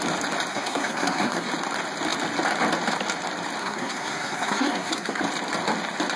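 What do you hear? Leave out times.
Hailstones pelting down hard and without letup, a dense clatter of countless small impacts on the ground and a parked pickup truck.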